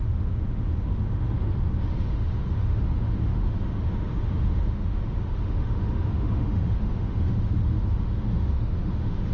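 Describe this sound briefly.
Steady road and engine rumble of a moving car, picked up by a dashcam, with a faint steady tone above it.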